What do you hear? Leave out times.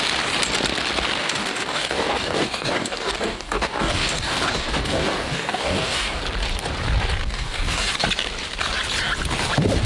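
Rustling and crackling of a nylon ice-fishing tent's fabric as it is unfolded and set up on the snow, a dense, continuous crackle.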